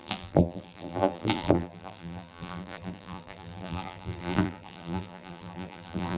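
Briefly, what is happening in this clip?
Great Dane chewing and gnawing a raw deer shank bone: irregular crunching and clicking of teeth on bone and meat.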